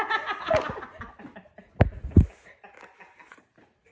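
A person's laughter trailing off, then two sharp knocks about half a second apart.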